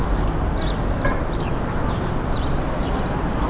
Acoustic surroundings of Templo Diana, June 2006, AKG MS setup, Canford preamp, microtrack 2496
Evora, Portugal, 13 June 2007, 14:51